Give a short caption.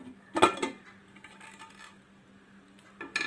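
Aluminium pressure cooker lid being unlocked and lifted off: a few separate metal clanks and knocks.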